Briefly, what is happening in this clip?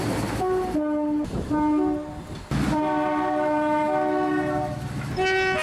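A run of two-tone train horn blasts from several British diesel trains, among them First TransPennine Express Class 185 units: short steady toots alternating between a higher and a lower note, repeated many times, with sudden cuts between trains and the noise of trains running in the gaps.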